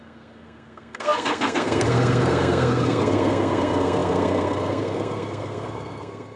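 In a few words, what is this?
engine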